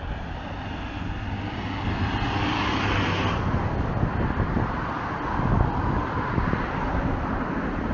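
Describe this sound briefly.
Street traffic passing close by.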